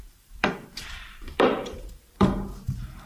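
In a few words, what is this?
knock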